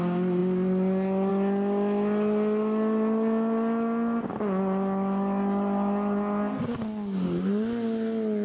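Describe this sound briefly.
Peugeot 306 rally car engine revving hard at high load, its pitch climbing and dropping back again and again as it shifts gears and lifts for corners, with tyre squeal.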